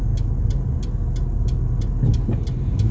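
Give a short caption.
Steady low rumble of a moving car heard from inside the cabin.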